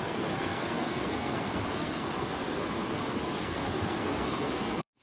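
River rapids: water rushing and churning over rocks in a steady, even roar that cuts off suddenly about five seconds in.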